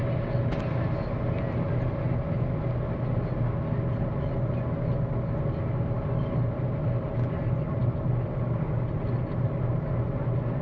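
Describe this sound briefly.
Combine harvester running steadily under load while harvesting, heard from the cab: a constant drone of engine and threshing machinery with a steady hum.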